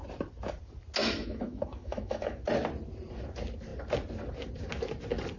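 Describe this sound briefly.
Hand nut driver and a plastic air-cleaner cover giving scattered small clicks, taps and scrapes as the cover's screws are driven back in.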